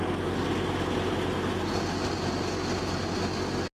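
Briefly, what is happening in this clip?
Tractor-driven chickpea thresher running steadily: a continuous heavy mechanical rattle over a low drone.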